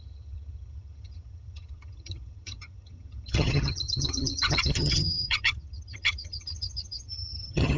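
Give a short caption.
A woodpecker giving fast runs of sharp, high-pitched calls.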